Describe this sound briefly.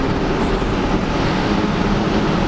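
Interior ride noise of a 2011 Gillig Advantage transit bus under way: steady engine and road noise, with a drivetrain tone that rises and falls in pitch as the bus changes speed.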